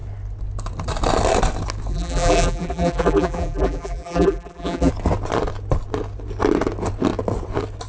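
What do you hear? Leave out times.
Crushed ice and ice cubes bitten and chewed up close: many irregular crisp crunches.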